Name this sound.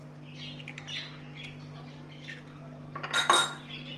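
kitchenware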